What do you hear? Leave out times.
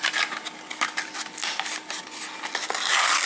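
Clear plastic blister pack crinkling and crackling with irregular sharp snaps as it is worked open by hand and pulled away from its cardboard backing card.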